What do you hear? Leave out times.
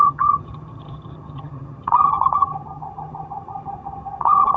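Zebra dove (perkutut) singing in five phrases of quick, clipped cooing notes.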